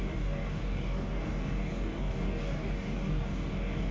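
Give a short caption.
John Deere 3046R compact tractor's three-cylinder diesel engine running steadily with a deep, heavy rumble.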